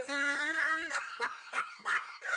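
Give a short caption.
A person laughing hard, high-pitched: a quick run of short, rising gasping laughs.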